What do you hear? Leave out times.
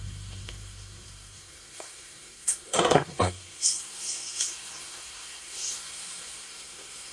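Steel spatula scraping and knocking against a steel kadai while stirring a frying lentil mixture, over a faint sizzle.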